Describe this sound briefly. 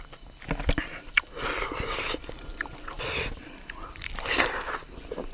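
Close-up eating sounds: a person chewing and smacking on a mouthful, with many small wet clicks and a few louder mouth noises, over a steady high-pitched insect drone.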